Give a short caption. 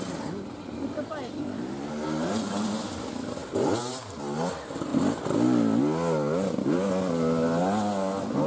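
Enduro motorcycle engines revving hard on and off the throttle, the pitch rising and falling quickly as the riders pick their way through rough, muddy trail.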